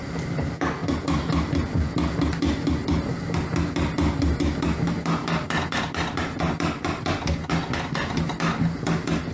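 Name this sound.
spoon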